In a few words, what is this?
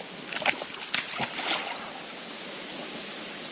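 fish splash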